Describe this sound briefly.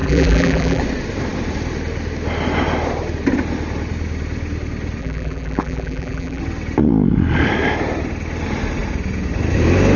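BMW R1200RT's boxer-twin engine running at low revs.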